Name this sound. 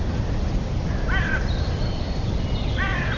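bird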